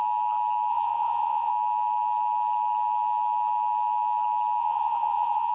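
Emergency Alert System attention signal: the steady two-tone alert (853 Hz and 960 Hz sounded together) broadcast during a Required Monthly Test.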